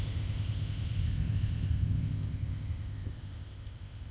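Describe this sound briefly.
Two Honda Pioneer 1000-5 side-by-sides with parallel-twin engines accelerating hard off a drag-race launch across a stubble field.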